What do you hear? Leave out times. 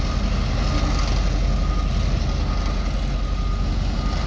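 Heavy road-works machinery running steadily, a truck's diesel engine noise with a high beep repeating in short pulses, like a reversing alarm.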